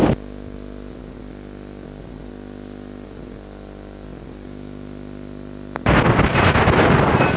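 Wind buffeting a camcorder microphone, cutting off abruptly about half a second in to a steady electrical hum with many overtones from a blank stretch of videotape; the wind noise cuts back in at about six seconds.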